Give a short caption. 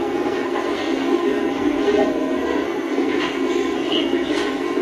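Steady low background noise from a live news-conference broadcast, heard through a television's speaker.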